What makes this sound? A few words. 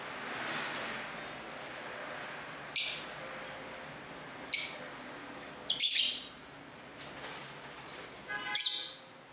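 lovebird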